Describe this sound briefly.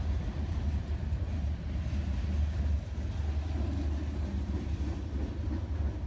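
Freight cars rolling past at speed: a steady rumble of steel wheels on rail, with many quick clicks from the wheels throughout.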